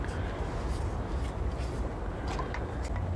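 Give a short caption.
Light clicks and taps of metal and plastic parts being handled: a clutch friction disc set against its pressure plate and a plastic clutch alignment tool pushed into the disc's hub. There are a few separate sharp clicks.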